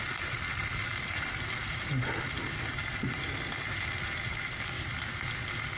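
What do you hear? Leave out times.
A thin slice of seitan sizzling in hot oil in a stainless steel frying pan: a steady hiss with scattered small pops and crackles.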